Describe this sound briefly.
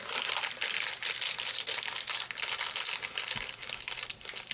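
Snack packaging crinkling and crackling as it is handled, with a few soft low thumps.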